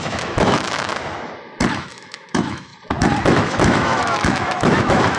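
Aerial fireworks firing shot after shot, with sharp bangs from launches and bursts in quick succession and a lull of about a second partway through.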